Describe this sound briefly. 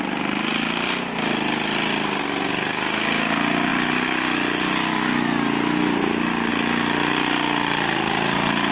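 Ride-on lawn mower engine running steadily, its pitch wavering a little, with voices faintly underneath.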